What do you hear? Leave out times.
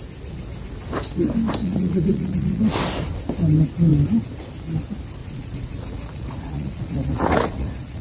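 Crickets trilling faintly and steadily, with a few soft clicks and rustles of handling.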